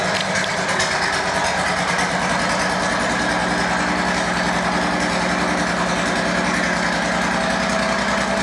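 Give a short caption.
2006 Suzuki Boulevard C90T's V-twin engine, fitted with aftermarket Cobra exhaust pipes, starting at once and settling into a steady idle.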